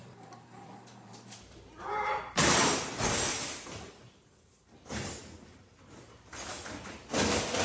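Heavy rolling steel tool chest loaded with tools being shoved across a concrete floor. The casters rumble and the contents rattle in several loud, noisy surges with thuds, the loudest about two and a half seconds in and near the end.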